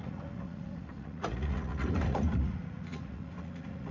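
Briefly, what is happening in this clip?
Tracked excavator's diesel engine running steadily with a wavering hydraulic whine.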